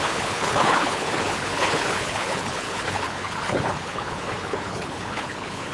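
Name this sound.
waves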